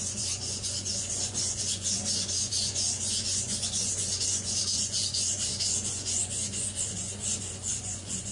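Zwilling Five Star compact chef's knife being rubbed back and forth on a wet whetstone, a steady scraping rasp in quick, even strokes. The blade face is being thinned at a raised angle of about 5 to 6 degrees to make it more convex toward the edge.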